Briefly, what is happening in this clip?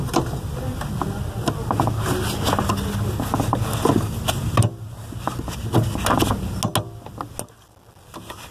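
Scattered small clicks, taps and scrapes of needle-nose pliers working at a Crown Victoria's brake light switch and its mounting pin under the dashboard.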